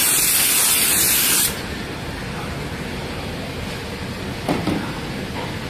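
Compressed-air paint spray gun spraying a coat onto a car body panel: a loud, steady hiss that cuts off sharply about one and a half seconds in. A single short knock follows near the end.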